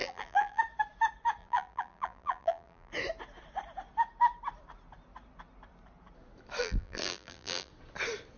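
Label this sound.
laughter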